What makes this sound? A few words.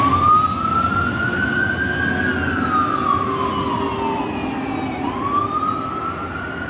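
fire engine siren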